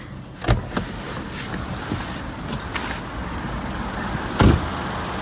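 A car door latch clicks open about half a second in, then the front door of a Peugeot 2008 is shut with one loud thump near the end.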